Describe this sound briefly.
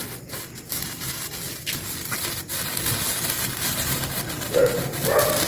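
Legends brand red colour-string firework from Sivan Crackers burning along the string, fizzing and crackling steadily, with a few short dips where the burn falters.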